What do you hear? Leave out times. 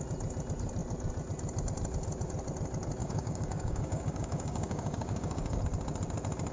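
Engine of a small wooden motorboat running steadily while under way, with a fast, even chugging.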